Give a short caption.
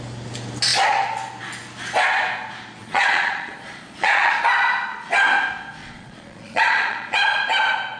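Dogs barking in short, sharp single barks, over a dozen of them coming at irregular intervals, with a steady low hum underneath.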